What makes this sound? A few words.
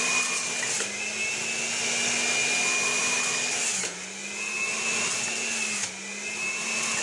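juicer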